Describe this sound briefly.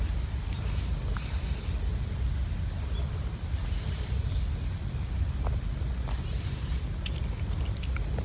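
Insects chirping.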